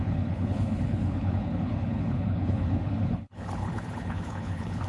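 A pot of gulasch boiling on the hob while a wooden spatula stirs it: steady bubbling over a low rumble. The sound drops out for an instant about three and a half seconds in.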